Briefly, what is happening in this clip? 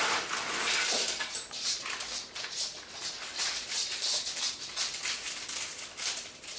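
Welsh corgi puppy moving about on fleece blankets: soft rustling and scratching of paws and fabric.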